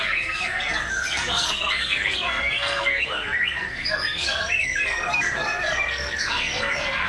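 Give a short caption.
Several caged white-rumped shamas (murai batu) singing at the same time, a dense, unbroken chorus of overlapping whistles, chirps and quick rising and falling notes.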